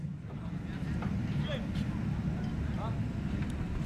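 Indistinct murmur of voices over a steady low rumble, with no one speaking clearly.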